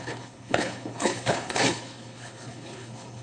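Small cardboard box being handled and opened: several short scrapes and rustles of the card flaps, then a light click near the end.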